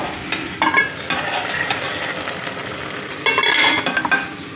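Food sizzling as it fries in a pan on a gas stove. Metal pot lid and cookware clatter over it a few times, loudest just before four seconds in.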